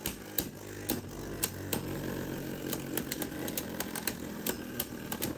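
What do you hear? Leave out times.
Two Beyblade Burst tops, Astral Kitty and Wind Knight, spinning together on a plastic stadium floor. They make a steady whirring buzz.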